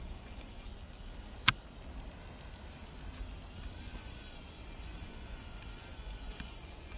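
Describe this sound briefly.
Wind buffeting an outdoor microphone: a low rumble throughout.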